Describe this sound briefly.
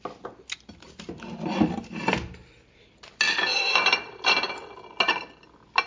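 Kitchen handling sounds: a plate clinking and knocking, with scattered knocks and two longer stretches of rustling and scraping, as a frozen burrito is taken from the freezer, set on a plate and put into a microwave.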